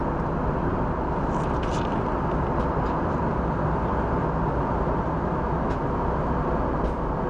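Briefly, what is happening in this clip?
Steady cabin noise of an Airbus A320 in flight, heard inside the cabin at a window seat beside the wing: engine and airflow noise with a faint steady hum, and a few faint clicks.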